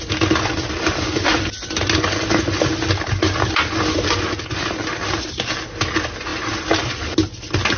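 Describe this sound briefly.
Reformed gym chalk blocks being crushed and crumbled by hand into loose powder: continuous dense crackling and soft crunching, with a few brief breaks.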